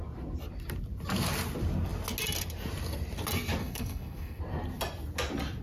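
Pencil scratching along a drafting straightedge on paper, then the straightedge sliding across the drafting board, with several sharp clicks and knocks as it is moved and set down.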